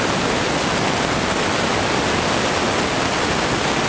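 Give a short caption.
A steady, unbroken hiss with no bursts or changes in level; no fireworks are going off.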